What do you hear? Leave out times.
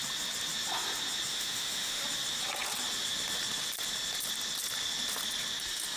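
Steady high-pitched drone of insects.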